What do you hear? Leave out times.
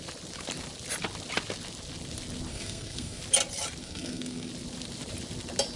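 Sheet-metal tent wood stove being assembled.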